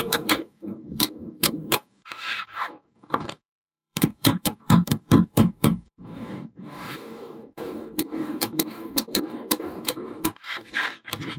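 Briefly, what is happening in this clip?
Small neodymium magnet balls clicking sharply as they snap together and onto the model, with soft scraping and rolling between the clicks.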